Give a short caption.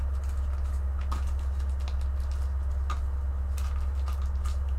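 Light, irregular clicks of typing on a computer keyboard over a low, steady electrical hum.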